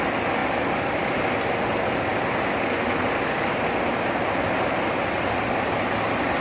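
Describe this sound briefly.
SEG 2.0 industrial sliding-gate motor running steadily as the heavy steel gate rolls along its track, a continuous mechanical rumble with a faint hum.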